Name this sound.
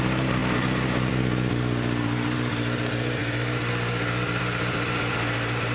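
motorcycle engine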